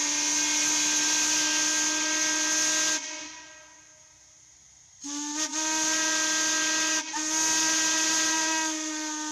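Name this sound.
steam whistle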